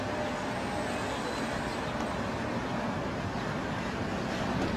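Motor vehicle engines running with a steady low road rumble.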